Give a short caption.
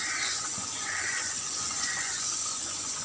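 Potato rings deep-frying in hot oil, a faint steady sizzle.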